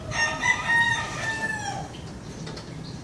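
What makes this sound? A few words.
rooster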